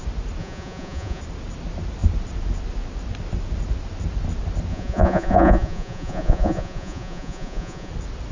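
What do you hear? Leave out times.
Muffled underwater sound picked up through a submerged camera's housing.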